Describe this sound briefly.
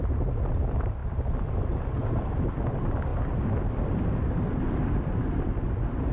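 Steady wind noise buffeting the microphone of a camera riding on a road bike at racing speed, a dense, loud rumble strongest in the lows.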